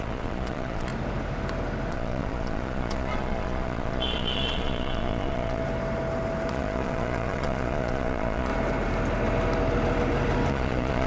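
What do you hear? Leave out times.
City street traffic: vehicles running and passing steadily with a constant low engine hum.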